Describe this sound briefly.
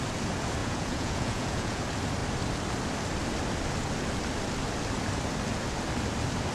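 Creek water rushing steadily over small rock cascades and spilling into pools, a constant even rush.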